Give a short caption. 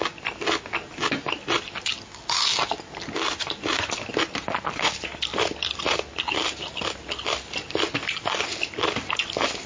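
Close-miked eating by hand: a continuous run of wet chewing and smacking mouth sounds as rice and curry are eaten, with crisp crunching bites of raw cucumber slices.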